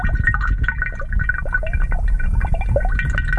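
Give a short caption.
Water in an aerated fish tank churning and bubbling, heard from under the surface: air rising from an aquarium sponge filter and a pipe's inflow stirring the water. It has a deep rumble and a steady thin high tone running through it.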